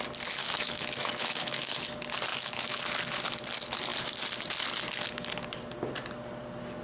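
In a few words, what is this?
plastic bag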